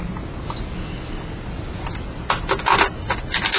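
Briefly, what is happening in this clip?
Sharp clicks and clacks of a Umarex Steel Storm CO2 BB pistol being handled.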